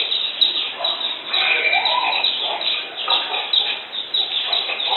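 Pestle grinding spices in a cobek (mortar): rapid, repeated gritty scraping strokes.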